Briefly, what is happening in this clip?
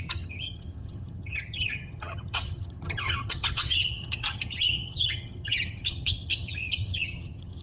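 Pet budgerigars chirping and chattering: bursts of high, fast-varying warbles and chirps with short pauses between them.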